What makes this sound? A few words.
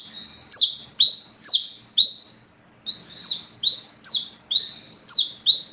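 sunbird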